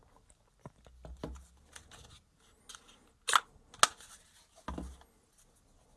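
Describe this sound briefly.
Handling noise from small plastic action-camera parts and a cable: scattered clicks and taps.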